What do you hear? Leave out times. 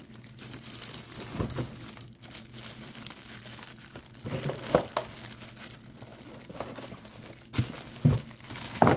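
Plastic wrapping crinkling and a cardboard box rustling as a boxed pet grooming vacuum is unpacked, with a few sharp knocks of packing against the box.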